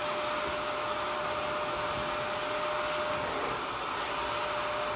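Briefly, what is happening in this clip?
Portable carpet extractor's suction motor running steadily with an even whine, its hand tool drawn across car floor carpet.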